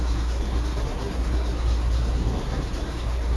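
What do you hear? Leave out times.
Pencil scratching faintly on sketch paper in fast, repeated drawing strokes that come in stretches with short pauses, over a steady low hum.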